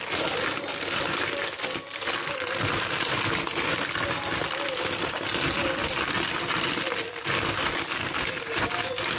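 A thin plastic bag crinkling and rustling as hands work a ball of dough out of it.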